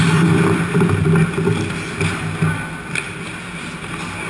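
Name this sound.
ice skates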